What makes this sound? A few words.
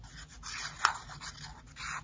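glue bottle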